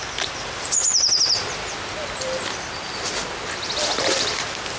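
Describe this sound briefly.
Songbirds singing in woodland.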